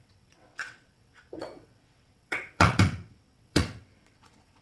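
Light taps, then a handful of sharp knocks about halfway through, as an egg is broken and its shell handled over a Thermomix's steel mixing bowl.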